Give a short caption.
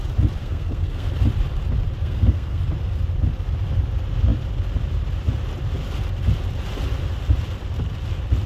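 Heavy rain drumming on a car's roof and windscreen, heard from inside the car: a dense, steady patter with a low rumble underneath.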